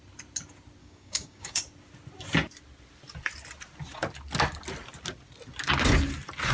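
Light metallic clicks and jingling from a dog harness and leash being clipped on, then a door being opened. A louder rustling stretch comes near the end.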